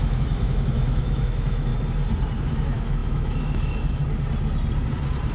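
Taxi engine and road noise heard from inside the cabin while driving: a steady low rumble.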